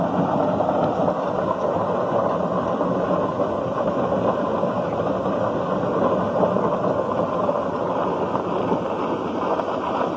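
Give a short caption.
Steady running noise of a small open passenger vehicle's motor and its wheels on a gravel path, heard from the seat on board.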